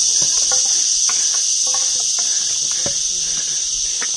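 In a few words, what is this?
insects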